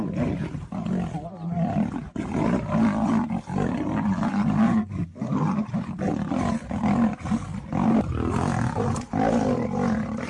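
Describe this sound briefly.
Big cats, a lion and a tiger, roaring as they fight, almost without pause, broken only by a few short gaps.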